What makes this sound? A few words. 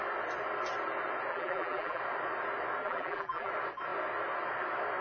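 radio static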